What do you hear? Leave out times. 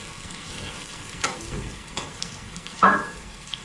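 Food frying in oil in a metal pan, a steady sizzle with scattered clicks.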